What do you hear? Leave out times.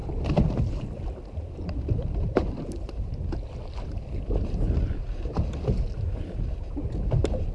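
Wind buffeting the microphone and water sloshing around a boat on a choppy sea.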